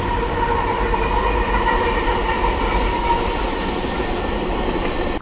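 Diesel freight locomotives running, a loud steady din of engines and rail noise with a few faint steady whines in it. It cuts off suddenly about five seconds in, leaving only faint outdoor background.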